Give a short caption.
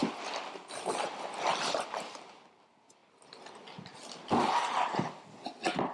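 Plastic air-cushion packing rustling and crinkling as it is pulled out of a cardboard box.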